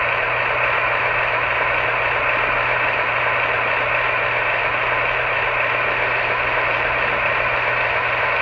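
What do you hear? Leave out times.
Model train running along its track, a steady mechanical clatter and whir of wheels and motor picked up close by a camera riding on the train.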